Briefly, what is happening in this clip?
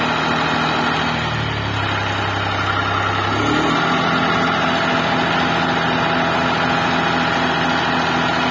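Green-and-yellow John Deere tractor's diesel engine idling steadily.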